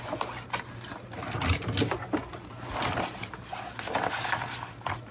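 Scattered light knocks, clicks and rustling of hands handling things on a tabletop while a hair dryer is picked up; the dryer is not yet running.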